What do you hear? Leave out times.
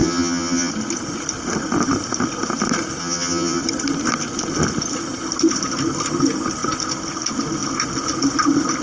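Scuba diver breathing underwater through a regulator.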